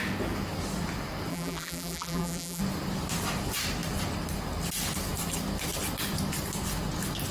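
Marbled slime being worked by hand, stirred with a wooden stick and then squeezed, giving faint, scattered sticky clicks and pops over a low steady hum.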